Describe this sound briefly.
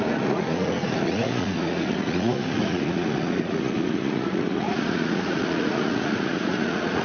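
Several racing motorcycle engines running and revving together, their pitches rising and falling across one another. The mix changes abruptly a few times.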